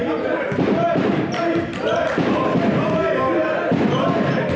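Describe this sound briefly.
Basketball being dribbled on a hardwood gym floor, a run of sharp bounces echoing in the large gym, under the steady chatter and shouts of players and spectators.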